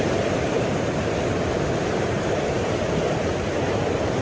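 A flooded river of muddy water rushing through its channel in a steady, unbroken torrent.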